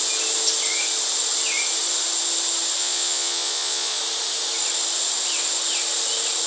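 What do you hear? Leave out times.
Steady high-pitched chorus of summer insects such as crickets.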